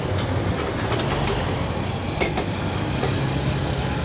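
Steady road traffic noise with a low engine hum, and a few sharp metallic clicks as a wheel clamp is fitted and locked onto a van's wheel.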